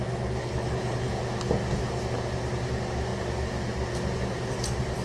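Steady low electrical hum with a hiss behind it, and a few faint clicks about one and a half seconds in and again near the end.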